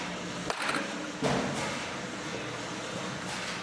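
Steady room noise with one sharp knock a little under a second in.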